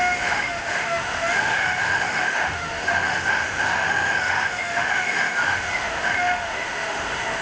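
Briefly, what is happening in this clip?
Mondial Turbo Cycle corded handheld vacuum cleaner running over sofa upholstery, a steady high motor whine whose pitch wavers slightly as the nozzle is worked.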